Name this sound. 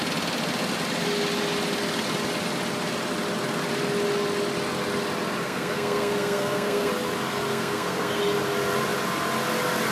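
engine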